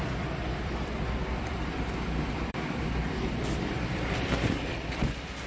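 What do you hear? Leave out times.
Diesel engine of a semi truck idling steadily, a low even hum.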